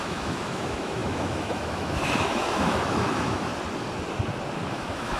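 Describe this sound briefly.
Surf washing on the shore with wind buffeting the microphone.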